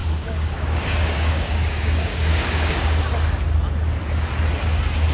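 Wind buffeting the microphone in a low rumble, over a steady wash of sea surf.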